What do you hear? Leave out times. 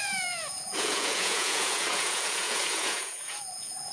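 Kitten meowing: one long high-pitched meow that falls in pitch.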